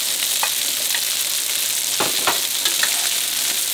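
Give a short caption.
Rice and diced char siu sizzling steadily in a hot pan as a wooden spatula stirs and turns them, with scattered scrapes and knocks of the spatula against the pan.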